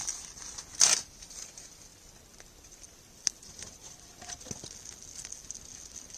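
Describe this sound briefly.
Small kindling campfire crackling with many small pops over a steady hiss.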